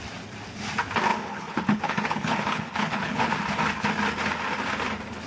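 Ice cubes poured from a plastic bag into a plastic bucket, a dense rattling clatter of cubes hitting the bucket and each other. It starts about half a second in and stops near the end.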